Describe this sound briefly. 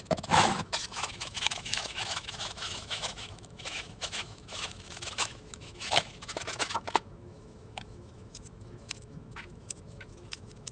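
Expanded-polystyrene cup moulds being cracked and peeled off set concrete castings.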